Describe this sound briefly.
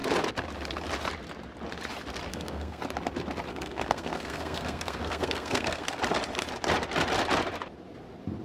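Industrial noodle-dough mixer running, its steel paddle churning flour in a stainless-steel trough with a dense, crackling rush over a low rumble.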